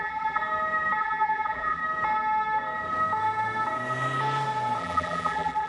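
French emergency vehicle's two-tone "pin-pon" siren, alternating between two notes about every half second. A passing vehicle's engine rises and fades underneath about three and a half to four and a half seconds in.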